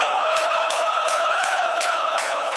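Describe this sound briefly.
A group of men shouting and chanting together in a small changing room, with rhythmic hand clapping throughout.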